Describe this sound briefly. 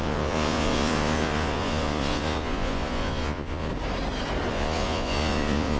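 Double-stack intermodal freight cars rolling past at close range, steel wheels rumbling and clacking steadily over the rail joints.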